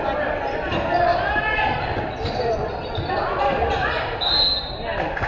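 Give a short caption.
A basketball bouncing on the gym floor during live play, with the voices of spectators and players echoing in a large gym.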